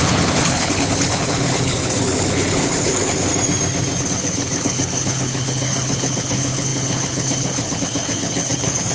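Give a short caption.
Whirlpool top-loading washing machine spinning hard while badly unbalanced, its cabinet rattling and knocking rapidly against the tile floor as the machine shakes and walks.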